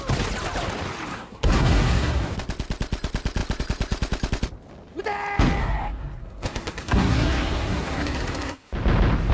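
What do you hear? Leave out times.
Battle gunfire: machine-gun fire and rifle shots.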